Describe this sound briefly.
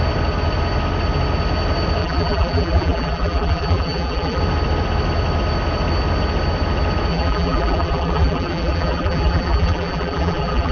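Reading & Northern diesel locomotive No. 2531 idling.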